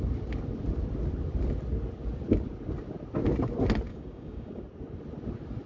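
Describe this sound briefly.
Car driving slowly, heard from inside the cabin.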